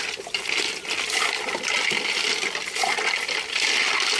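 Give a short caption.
Scattered clicks, knocks and splashes of hands working through mud and water in a metal pot.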